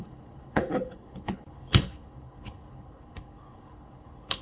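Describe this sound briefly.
Scattered sharp clicks and knocks of a kitchen knife and hands working a melon slice on a plastic cutting board, about six in all.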